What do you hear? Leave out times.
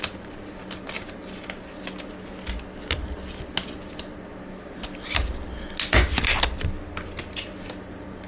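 Trading cards and their packaging being handled and sorted by gloved hands: scattered soft clicks and rustles.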